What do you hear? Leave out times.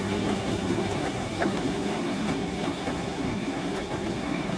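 Bosch Maxx 5 washing machine draining before the spin: a steady machine hum with water, the drain pump running while the drum turns the wet laundry.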